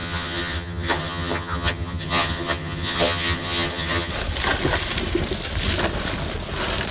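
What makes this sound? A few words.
plastic bag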